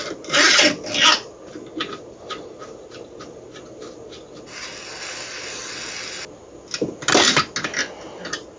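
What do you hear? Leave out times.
Long steel screws clinking and scraping as they are slid through a pool pump motor's end bell and housing.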